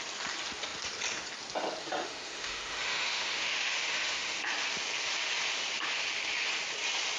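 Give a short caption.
Marinated beef slices sizzling in hot vegetable oil in a stainless steel frying pan as they are added and stir-fried, with scattered clicks of utensils against the pan and bowl.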